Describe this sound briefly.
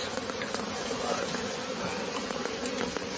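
Honey bee swarm humming close up: a steady buzz of many bees clustered and flying, with single bees passing close by now and then in short louder buzzes that rise and fall in pitch.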